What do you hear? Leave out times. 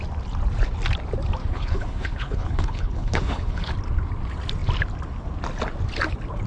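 Kayak paddling: water splashing and dripping off the carbon paddle blades in many small, irregular drips, with water swishing along the hull over a steady low rumble.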